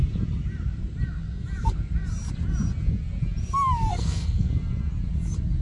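Wind buffeting the microphone with a steady low rumble. Over it come a few faint, high chirping calls in the first three seconds, and one falling whine about four seconds in.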